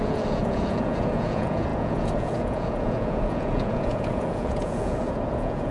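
Steady road and engine noise of a vehicle driving over a rough dirt track, with a few faint clicks.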